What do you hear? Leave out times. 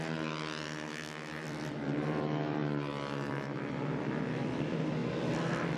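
Racing motorcycle engines revving hard, their pitch climbing and dropping again and again as the bikes accelerate, shift gear and pass along the circuit.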